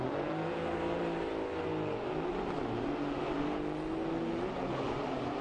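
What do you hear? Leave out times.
Heavy diesel semi truck engines running hard, the engine note wavering in pitch.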